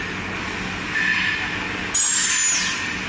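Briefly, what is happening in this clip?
Multi-spindle tube hole-drilling machine running with a steady motor hum.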